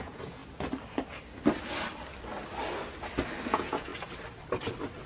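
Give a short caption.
Footsteps crunching and scuffing on loose gravel and dry fallen leaves in a narrow stone passage: irregular sharp crunches and clicks, with rustling in between.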